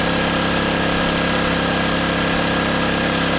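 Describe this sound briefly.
Erayak 4500P inverter generator's engine idling low in eco mode.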